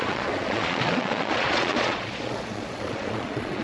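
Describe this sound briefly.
Small waves breaking gently at the water's edge of a sandy beach and washing up the shore.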